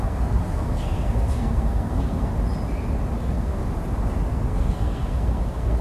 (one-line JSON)
{"title": "Praha, cemetery, russian church", "date": "2011-06-23 13:15:00", "description": "a priest and a mourning woman whispering a the russian orthodox church. the priests phone rings.", "latitude": "50.08", "longitude": "14.48", "altitude": "269", "timezone": "Europe/Prague"}